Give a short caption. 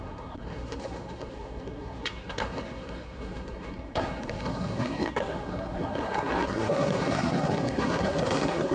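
Skateboard wheels rolling over concrete sidewalk paving, broken by several sharp wooden clacks of the board popping, hitting and landing.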